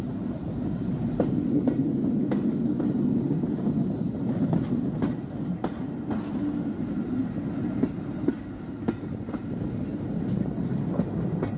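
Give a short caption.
Passenger coach running along the rails at speed, heard from outside its window: a steady rumble of wheels on track with irregular sharp clicks as the wheels pass over rail joints.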